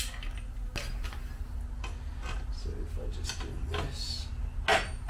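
Metal clinks and taps of multi-grip pliers working a nut on a steel bar, with two louder metallic knocks about four and a half seconds in.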